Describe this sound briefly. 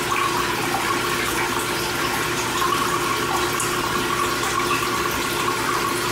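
Aquarium filter water trickling and bubbling steadily, with small scattered drips and a steady hum underneath.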